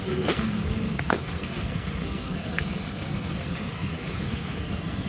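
Insects droning steadily at a high pitch, with a couple of faint clicks in the first second and a half.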